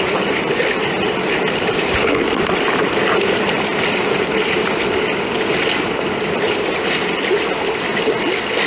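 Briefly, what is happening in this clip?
Steady, muffled rush of water and wind as a Hobie Cat 16 catamaran sails, heard through a camera's waterproof case.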